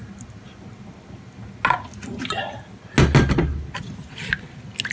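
A spatula knocking against a mixing bowl of walleye skins soaking in tanning solution: two sharp knocks, the louder about three seconds in, then a few lighter clicks, with faint sloshing of the liquid.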